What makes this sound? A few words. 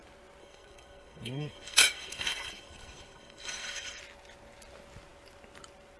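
fork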